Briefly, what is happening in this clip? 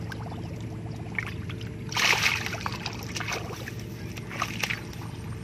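Hands splashing and sloshing in shallow muddy water while groping for fish, in short irregular bursts.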